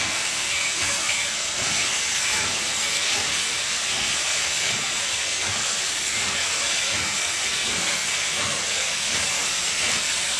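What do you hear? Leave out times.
Reading T-1 4-8-4 steam locomotive No. 2102 working a heavy hopper train away.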